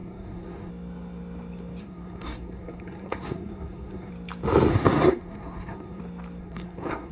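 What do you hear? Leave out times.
Eating spaghetti: fork or spoon clinking and scraping on a plate, with chewing, as scattered short clicks and a few brief scrapes.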